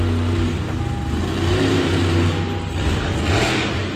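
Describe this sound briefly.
Grave Digger monster truck's supercharged V8 engine running at high, steady revs while the truck balances on its rear wheels in a wheelie.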